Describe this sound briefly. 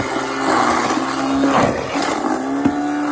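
A half-horsepower garbage disposal running as an apple crusher, grinding apple quarters into mush with a steady droning hum.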